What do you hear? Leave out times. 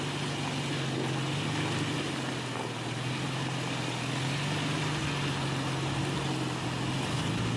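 Toyota Tacoma pickup's engine running at low revs as the truck crawls over rocks.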